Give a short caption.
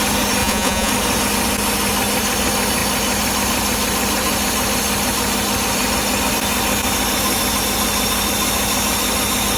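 Mercedes 420SEL's 4.2-litre V8 idling steadily, as the owner troubleshoots a misfire on this KE-Jetronic engine. The idle is a little louder.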